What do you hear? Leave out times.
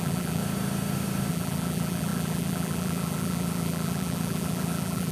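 Steady mechanical hum of running machinery: a deep, unchanging drone with a faint higher whine above it.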